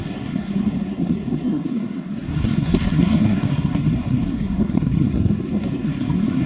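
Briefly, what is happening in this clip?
Steady low drone of ship engines from a harbour tug and a large container ship.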